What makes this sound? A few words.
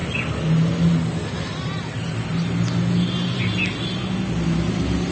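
ambience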